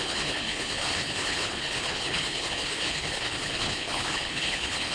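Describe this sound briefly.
Fireworks going off.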